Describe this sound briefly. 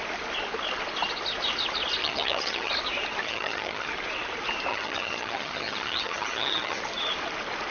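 A steady rush like a flowing stream.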